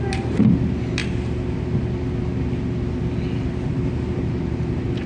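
Steady hum of a large fan or ventilation running, with a constant low tone, and one sharp thump less than half a second in.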